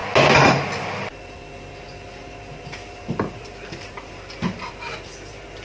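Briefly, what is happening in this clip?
Metal cookware clattering.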